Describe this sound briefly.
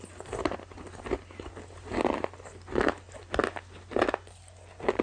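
A person biting and chewing a hard, crunchy food close to a clip-on microphone.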